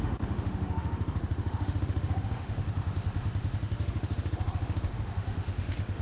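Small motorcycle engine idling close by, a steady low running sound with a fast, even pulse.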